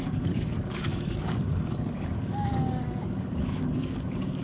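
A small boat under way at sea: a steady low hum with water splashing against the hull and wind on the microphone.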